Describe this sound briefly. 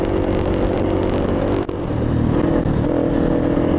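KTM enduro motorcycle engine running under way on a stony track, heard from on the bike, with occasional knocks from the ride.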